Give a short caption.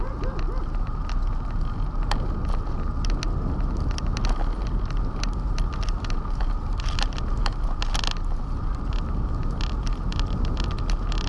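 Bicycle riding over rough asphalt, heard from a handlebar-mounted camera: a steady rumble of wind and road vibration with scattered clicks and rattles from the bike.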